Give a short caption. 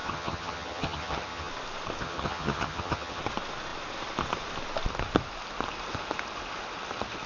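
Heavy rain falling steadily, pattering on surfaces.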